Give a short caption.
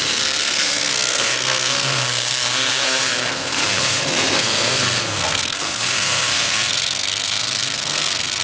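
Demolition derby compact cars' engines revving, their pitch rising and falling again and again as the cars push and ram in the mud, over the steady din of a large crowd.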